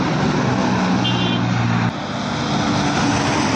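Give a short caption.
Coach buses driving past at speed on a highway: a steady low engine drone under a loud rush of road and wind noise. The sound changes abruptly several times, the engine pitch and noise shifting from one passing bus to the next.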